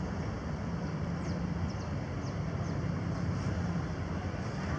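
Street traffic in a jam: idling car and truck engines give a steady low hum over a general roadway din. A few short high chirps sound in the middle.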